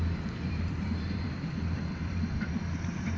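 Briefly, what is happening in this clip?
Tractor engine running steadily with a constant low hum.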